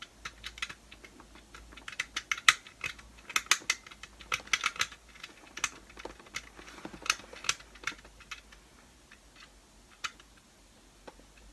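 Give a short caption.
Rapid, irregular clicking from the time-setting wheel of a battery-powered clock, turned by hand to move the hands, with light handling of its plastic case.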